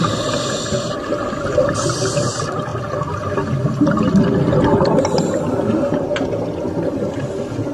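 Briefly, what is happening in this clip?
Scuba diver breathing through a regulator underwater: a short hissing inhale through the demand valve.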